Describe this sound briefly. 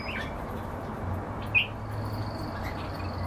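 Several caged songbirds chirping.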